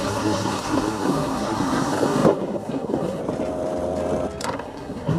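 Electric lawnmower with 3D-printed plastic blades running and cutting grass, then cutting out abruptly about two seconds in and winding down. The motor is stalling because the plastic blades are not strong enough and meet too much resistance. A click follows.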